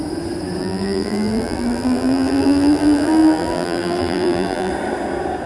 Sound effects > Vehicles
tram sunny 04
tram, sunny, motor